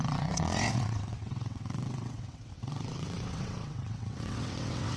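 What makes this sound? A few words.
dirt bike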